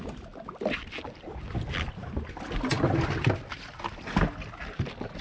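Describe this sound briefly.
Deck sounds of a small fishing boat at sea: irregular knocks and thuds over a steady wash of noise.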